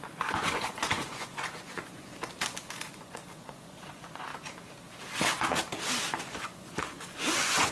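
Cardboard box being opened by hand, its flaps scraping and the foam insert tray sliding out, with scattered clicks and rustles. The handling gets louder about five seconds in and again near the end.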